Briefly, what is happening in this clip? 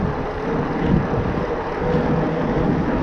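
Wind rushing over an action camera's microphone and tyre noise from an e-mountain bike riding at speed.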